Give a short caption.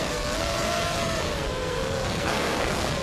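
FPV quadcopter's electric motors and propellers whining, the pitch rising and falling with the throttle, over a steady rush of wind, as heard from the drone's own camera.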